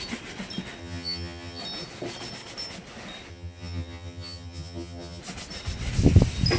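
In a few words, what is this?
shoe brush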